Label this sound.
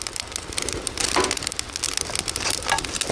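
campfire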